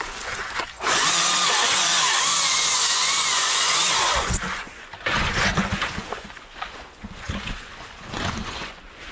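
Husqvarna 542i XP battery chainsaw running at full speed for about three seconds, its electric whine wavering in pitch as it cuts into spruce branches, then stopping abruptly. Afterwards, spruce branches rustle and snap against the wearer as they push through the thicket.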